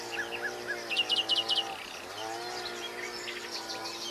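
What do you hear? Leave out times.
A chorus of songbirds chirping and trilling: many short, quick phrases and rapid note series that overlap throughout. Underneath runs a low, slowly wavering drone.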